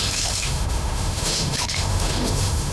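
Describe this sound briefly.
Tap running into a washbasin full of soapy water while clothes are scrubbed and sloshed in it by hand.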